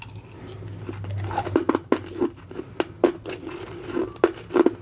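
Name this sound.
chewing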